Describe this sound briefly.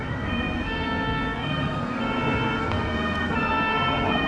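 German fire engine two-tone horn (Martinhorn) sounding, alternating between a high and a low note, growing steadily louder as it approaches, over the noise of vehicle engines and road.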